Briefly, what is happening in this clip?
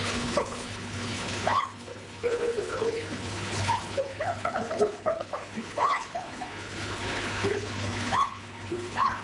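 Whirlpool jet bath running: the pump hums steadily while the jets churn and splash the bathwater, which is still shallow in the tub.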